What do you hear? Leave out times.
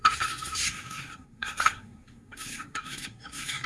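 Steel spoon stirring a cornflour slurry in a stainless steel bowl, scraping and clinking against the bowl in a run of irregular strokes.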